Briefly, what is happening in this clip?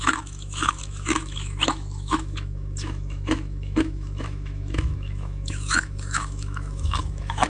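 Freezer frost being bitten and chewed close to the microphone.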